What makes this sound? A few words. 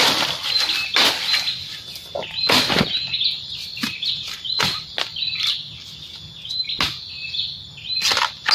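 footsteps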